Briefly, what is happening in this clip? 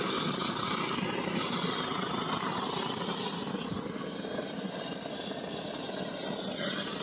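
Brass pressure blowtorch roaring steadily.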